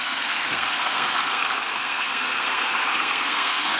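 A bucket of water poured onto a plastic-lined sand shower floor, making a steady rushing gush as it splashes and runs off the plastic. It is a flow test to check that the water drains the intended way toward the greywater trench.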